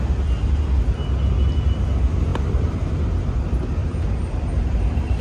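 Steady low rumble of street traffic, with a short faint high tone about a second in and a single sharp click about two seconds in.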